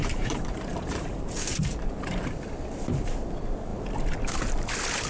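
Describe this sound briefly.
Sea water washing around a small boat's hull, with scattered knocks and clicks as a fish is handled.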